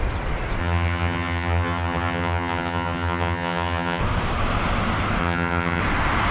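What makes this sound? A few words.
jet airliner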